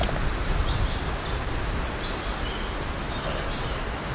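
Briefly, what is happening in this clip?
Small birds chirping in woodland, short high calls scattered throughout.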